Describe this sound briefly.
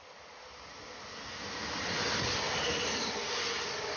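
A Class 158 diesel multiple unit passing close by at speed.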